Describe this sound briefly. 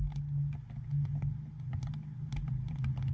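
Raindrops striking a GoPro dome housing.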